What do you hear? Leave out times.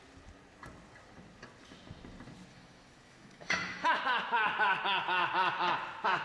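Scattered light metallic clinks and taps of hand tools and steel parts as a drive shaft is worked into a car's front wheel hub.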